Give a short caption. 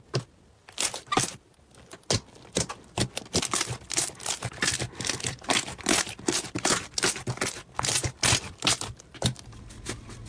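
Hands squeezing, stretching and kneading sticky slime, making a dense run of wet crackles, pops and tearing clicks.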